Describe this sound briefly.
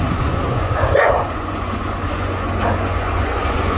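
A dog barking repeatedly.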